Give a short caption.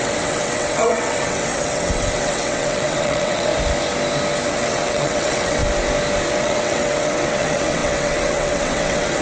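Electric pressure-washer pump running steadily, with the hiss of its water jet spraying into the split AC indoor unit's coil and blower.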